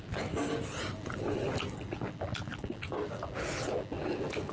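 Fingers squishing and mixing rice with fish curry on a plate, with wet, sticky clicks, then close-up eating from the fingers: chewing and mouth smacks near the end.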